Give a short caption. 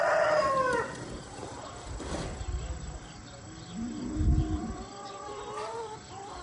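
A rooster close to the microphone: a quick run of sharp taps from its pecking.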